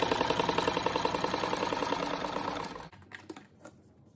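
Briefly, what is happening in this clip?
Domestic sewing machine stitching at a fast, steady rate.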